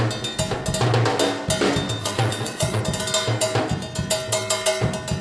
Palacio de Gobierno, Cienfuegos, Cuba - Percussionist practicing in open courtyard upstairs
A fantastic percussionist practicing in the open-air courtyard upstairs in the Palacio de Gobierno.